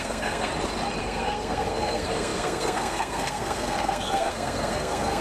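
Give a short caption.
Crawler bulldozer pushing a heap of broken brick: its diesel engine working under load, with the squealing and clanking of its steel tracks and the grinding of the rubble, steady throughout.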